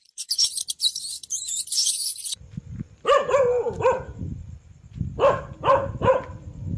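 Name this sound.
dog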